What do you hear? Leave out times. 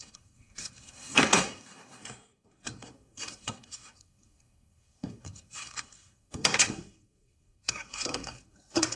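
Irregular knocks, clanks and rattles as a 3/4-inch lever-type tube bender and soft copper tube are handled and set against a plywood bench during bending. Some strikes leave a brief metallic ring.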